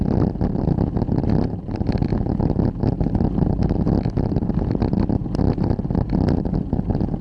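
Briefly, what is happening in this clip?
Continuous low rumbling and crackling from a mountain bike ridden slowly uphill on a rough forest road, picked up through a handlebar-mounted action camera, with many small clicks and rattles from the bike and mount.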